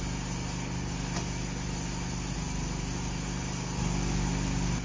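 Steady drone of a small engine or motor running, with a low hum, a little louder for about a second near the end.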